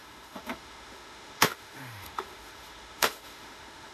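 A blade chopping into a bamboo tube: two loud, sharp strikes about a second and a half apart, with a few lighter taps between.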